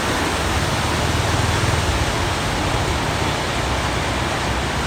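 Steady rushing water noise on a flooded street: rain and running floodwater, an even hiss without a break.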